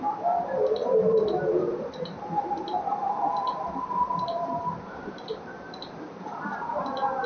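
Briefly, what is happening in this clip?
Computer mouse buttons clicking repeatedly, often in quick pairs, as trim selections are made, over faint, indistinct background sound.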